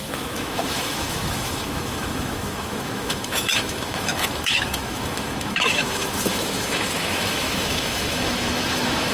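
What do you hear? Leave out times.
Hotteok frying in oil on a flat griddle, sizzling steadily, with many sharp, separate clacks of metal tools against the griddle.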